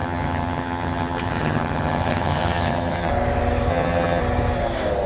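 Truck-mounted crane's diesel engine running at raised revs, driving the hydraulics while it lifts a heavy machine tool; a steady hum whose pitch drops about four and a half seconds in as the revs come down.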